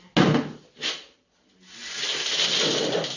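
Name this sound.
metal frame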